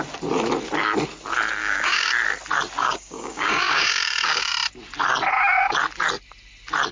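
Calls of a cynodont confronting a Coelophysis: a string of harsh animal cries, with a longer, harsher call about three and a half seconds in and a few short sharp cries near the end.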